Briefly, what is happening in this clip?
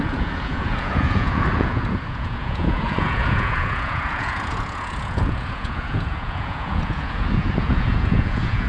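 A bicycle riding along a paved trail, with steady tyre and drivetrain hum and wind on the microphone.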